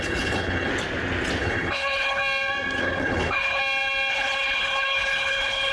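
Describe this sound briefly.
Horn of a 060-DA (Electroputere LDE2100) diesel locomotive.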